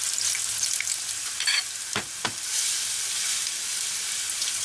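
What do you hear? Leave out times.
Grated-potato fritters sizzling steadily in shallow hot oil in a frying pan, with scattered crackles and spits.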